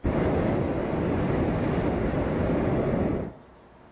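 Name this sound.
balloon burner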